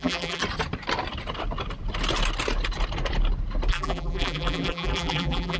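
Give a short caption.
Thin wire being poked and jiggled through a hole in a car's firewall sheet metal, making irregular light clicks and scrapes against the metal.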